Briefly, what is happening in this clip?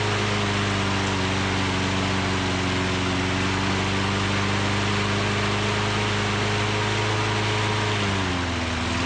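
Briggs & Stratton Quantum single-cylinder four-stroke engine on a Toro Recycler lawn mower running steadily after a carburetor cleaning.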